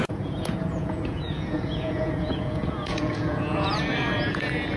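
Opens with the fading echo of a loud cricket bat strike in an indoor net, then changes abruptly to faint outdoor ambience on a cricket field: distant voices and birds chirping, with a few short sharp clicks in the second half.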